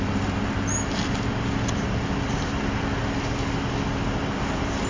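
Steady low hum of an idling car engine. A bird chirps briefly and high about half a second in, and again near the end.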